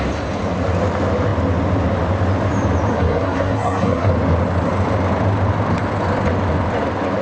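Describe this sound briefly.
Edinburgh Trams CAF Urbos 3 trams passing close on street track.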